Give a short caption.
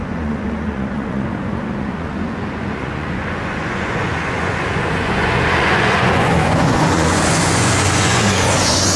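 Road traffic going by: several vehicles pass one after another, with engine hum and tyre rush swelling and fading.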